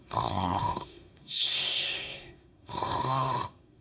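A person imitating snoring for a puppet character: two rasping snores on the in-breath, with a long hissing out-breath between them.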